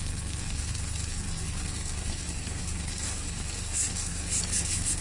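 Boat motor idling with a steady low drone. From about three seconds in, a fishing reel clicks rapidly as a pike is hooked and the rod bends under the fish.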